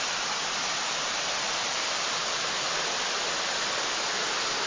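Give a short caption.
Virginia Hawkins Falls, a tiered waterfall cascading over rock ledges, rushing steadily.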